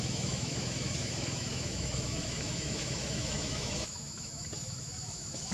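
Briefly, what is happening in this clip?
Outdoor ambience with a steady high insect drone of crickets or cicadas.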